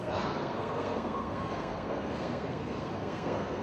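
Steady background hum and hiss of a playing hall, with no ball strikes.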